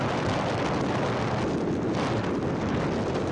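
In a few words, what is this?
wind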